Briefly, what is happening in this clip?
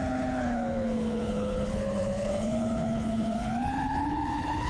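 Racing quadcopter's motors and propellers whining, pitch rising and falling constantly with the throttle, with low wind rumble on the onboard camera's microphone.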